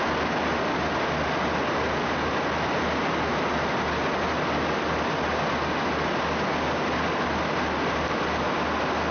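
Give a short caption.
Train running: a steady rushing noise with a fast, regular low pulsing underneath.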